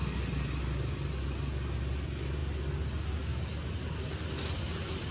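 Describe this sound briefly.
Steady outdoor background noise.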